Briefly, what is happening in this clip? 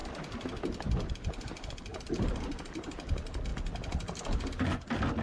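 Wind buffeting and sea water slapping around a small fishing boat in a choppy sea.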